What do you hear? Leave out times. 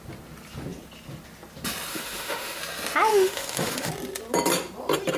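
A metal ladle scooping blanching water from a stainless stockpot.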